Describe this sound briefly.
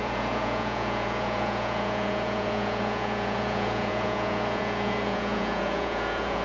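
Steady machinery drone with several whining tones, from an overhead crane hoist lifting a half of a ball mill bull gear.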